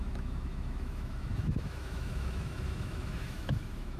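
A Hyundai i30's engine idling in Park, heard from inside the cabin as a steady low hum. Two light knocks, about two seconds apart.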